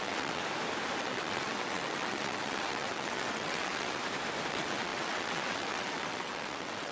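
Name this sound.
river water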